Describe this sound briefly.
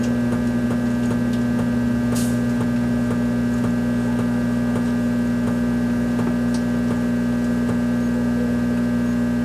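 Microwave oven running, a steady electrical mains hum with a few faint clicks.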